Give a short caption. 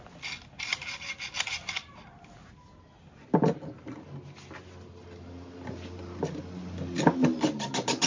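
Scattered clinks, clicks and knocks of tools being handled on a wooden workbench: a trim router with a metal circle-cutting jig set in place and a steel ruler laid against it. No motor is running.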